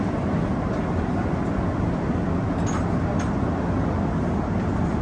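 Steady cabin noise of a Boeing 747-8 airliner in flight, an even rushing roar, with two faint clicks about three seconds in.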